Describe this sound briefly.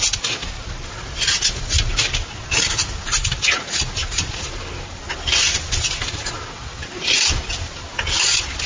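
A whittling knife slicing thin shavings from a butternut carving: short, crisp scraping cuts in quick runs, with brief pauses between.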